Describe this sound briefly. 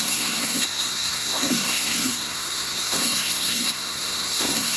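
Band saw running and ripping wooden planks into thin strips: a steady high hiss, with a lower rasping sound that comes and goes as the wood is fed through the blade.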